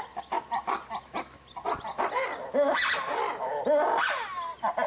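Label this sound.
monkey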